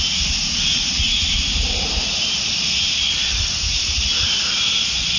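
Steady, high-pitched chorus of insects singing in a summer forest, several unbroken shrill tones held throughout.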